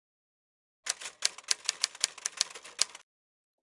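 Rapid typing on a keyboard: a quick, irregular run of sharp key clicks starting about a second in and lasting about two seconds.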